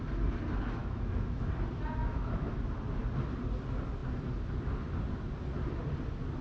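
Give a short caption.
Steady low machinery hum of an airport terminal interior, from escalators, moving walkways and ventilation, over a background wash of noise.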